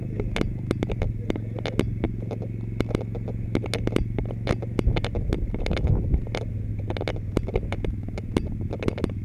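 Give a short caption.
ATV engine running at low speed while it drags a moose carcass along a dirt track, with a steady hum.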